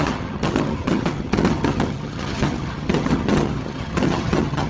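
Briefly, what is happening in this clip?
Aerial fireworks display: shells bursting overhead in a continuous barrage, sharp bangs and crackles following one another in quick succession.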